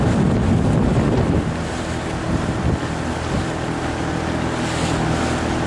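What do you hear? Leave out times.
Wind buffeting the microphone over choppy water and splashing waves.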